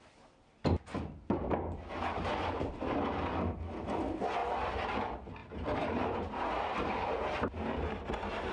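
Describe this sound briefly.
A few separate knocks and clinks as a hand plane and small tools are handled and set down on a wooden countertop.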